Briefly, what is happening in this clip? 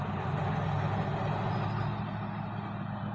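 Alsthom diesel-electric locomotive's engine running with a steady low drone.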